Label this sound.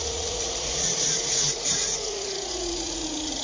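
angle grinder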